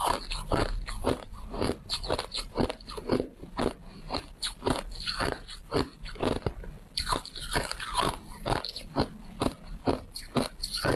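Refrozen white ice being chewed: a steady run of crisp crunches, about three or four a second.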